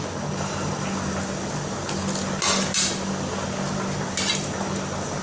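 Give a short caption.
Metal spoon clacking and scraping against a plastic cutting board and pan as chopped green beans and carrots are pushed off into water.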